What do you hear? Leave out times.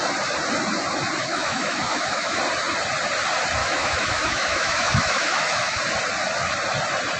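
Ocean surf on a beach: waves breaking and washing in as a steady rushing.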